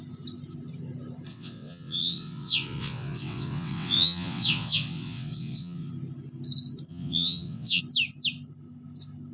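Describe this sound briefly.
Kolibri ninja sunbird singing in full voice: rapid clusters of thin, high chirps and quick downward-sweeping notes. A low steady hum runs underneath.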